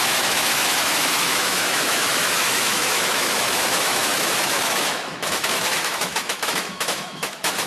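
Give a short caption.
Firecrackers going off on the street.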